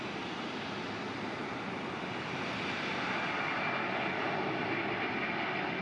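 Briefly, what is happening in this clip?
Jet engines of a McDonnell Douglas MD-11F freighter at takeoff power during its takeoff roll.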